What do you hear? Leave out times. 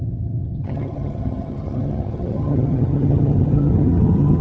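Low engine and road rumble of a car driving, heard from inside the car.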